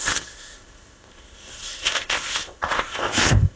Sound effects > Objects / House appliances
Book page flipping 01
book, flip, magazine, page, paper, read, reading, sheet, turn, turn-page